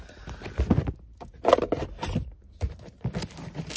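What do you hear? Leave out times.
Rubbish being grabbed and gathered by hand inside a car cabin.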